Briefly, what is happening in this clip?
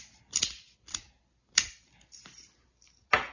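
Hand-held pepper mill grinding peppercorns.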